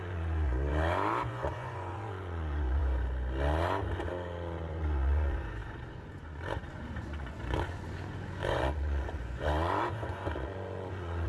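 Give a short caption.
Range Rover Sport's exhaust as the engine is revved in about a dozen short blips, each climbing in pitch and falling back to idle.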